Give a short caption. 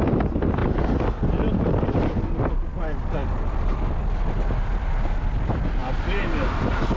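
Wind buffeting the microphone in a moving car, with road and engine noise beneath it; loud and steady.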